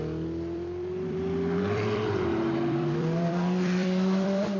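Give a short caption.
Ferrari sports cars accelerating hard past one after another, each engine rising in pitch and dropping sharply at every upshift, again and again through the gears.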